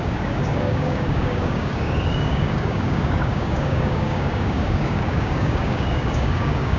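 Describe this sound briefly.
Steady low outdoor rumble of wind and distant ambience.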